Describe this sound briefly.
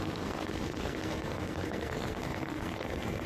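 Heavy rain pattering densely on a flooded street.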